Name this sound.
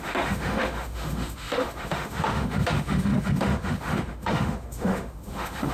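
cloth wiping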